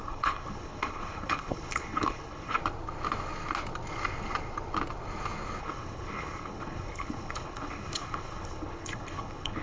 Sound effects > Human sounds and actions
A PEZ candy dispenser dispensing PEZ candy and eating PEZ candy.